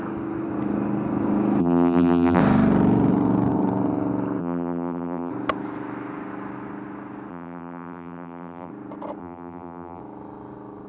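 A vehicle's engine running with a steady low hum, loudest with a rushing whoosh about two and a half seconds in as it passes, then slowly fading.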